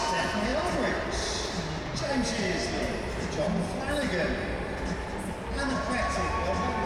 mk marathon ... close to finish in the stadium mk ... dpa 4060s clipped to bag to zoom h5 ... plenty of background noise ... levels all over the place ... two family members took part in the super hero fun run ... one member took part in the marathon ...